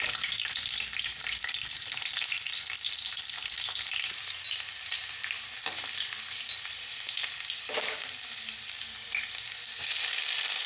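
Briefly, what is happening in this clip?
Chopped garlic sizzling in hot oil in a steel wok.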